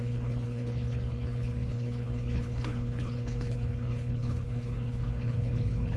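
A steady low electrical-sounding hum, with a few faint soft clicks.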